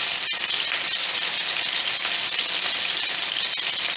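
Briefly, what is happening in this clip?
Chunks of chicken frying in fat in a skillet, a steady sizzle with fine crackling throughout.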